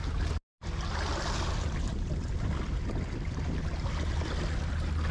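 Sea water washing and splashing against rocks at the waterline, with wind rumbling on the microphone. The sound drops out completely for a split second twice, about half a second in and near the end.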